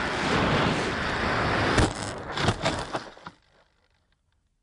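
Rushing wind noise on an FX-79 Buffalo flying wing's onboard camera as it skims low, then about two seconds in a sharp knock as it belly-lands on a dirt field, followed by a second or so of scraping knocks before the noise stops.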